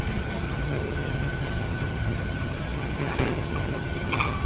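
Hoshizaki ice machine running, a steady mechanical hum with a thin high whine, with a couple of short clatters near the end.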